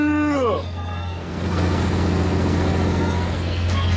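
A person's drawn-out shout in the first second, over a steady low mechanical hum and general outdoor background noise.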